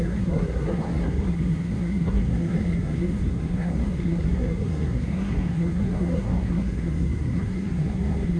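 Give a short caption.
Boeing 737-800 cabin noise: the CFM56 engines give a steady hum with a constant low tone, and indistinct voices of people talk in the cabin over it.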